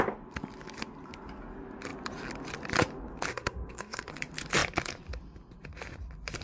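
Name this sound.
foil wrapper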